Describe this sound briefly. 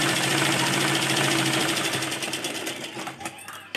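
Black Deepa sewing machine stitching fabric.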